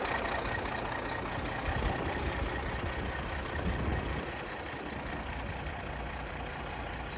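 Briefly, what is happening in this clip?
Peterbilt 389 glider's 6NZ CAT C15 diesel engine idling steadily, with an uneven low rumble rising and falling over it.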